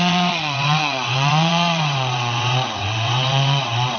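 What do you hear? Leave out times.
Chainsaw cutting through timber, its engine speed rising and falling over and over as the chain is worked into the wood.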